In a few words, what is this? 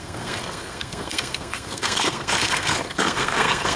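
stuff sack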